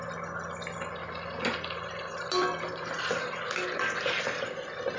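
Pork, oyster sauce and black beans sizzling faintly in oil in a metal pot, with a few sharp knocks and scrapes of a spatula against the pot, the loudest about two and a half seconds in.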